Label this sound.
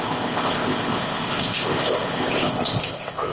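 water tap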